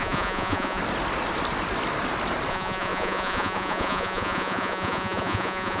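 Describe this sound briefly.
Steady rush of a shallow mountain creek running over rocks.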